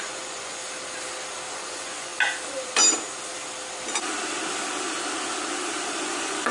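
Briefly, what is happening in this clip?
Steel hand scraper working rust and crusted dirt off the metal parts of an old generator: irregular sharp taps and clicks with rasping scrapes.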